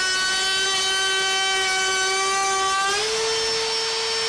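Ryobi 18V cordless trim router with a quarter-inch cove bit cutting along the edge of a board: a steady high-pitched whine, held slightly lower under the load of the cut. About three seconds in the bit leaves the wood and the pitch steps up as the motor spins free.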